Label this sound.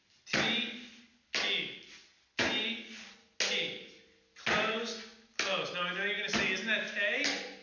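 hand drum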